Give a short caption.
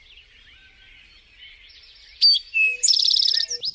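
Caged songbirds singing.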